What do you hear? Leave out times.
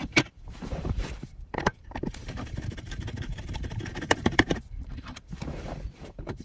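Screwdriver backing small Phillips screws out of an aluminium console plate: faint scattered clicks, ticks and scrapes of the tip in the screw heads and against the metal, with a few sharper ticks.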